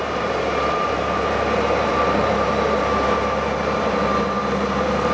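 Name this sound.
motor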